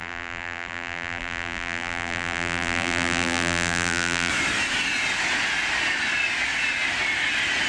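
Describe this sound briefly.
Sr2 electric locomotive and InterCity double-deck coaches passing at speed.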